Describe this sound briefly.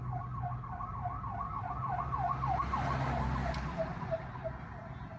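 A siren warbling.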